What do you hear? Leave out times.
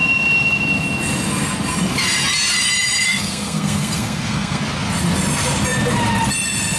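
Loaded coal hopper cars rolling past on steel wheels, a steady low rumble of wheels on rail. High-pitched wheel squeals come and go over it.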